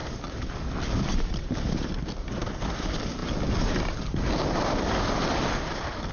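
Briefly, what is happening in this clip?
Skis carving down a groomed snow slope.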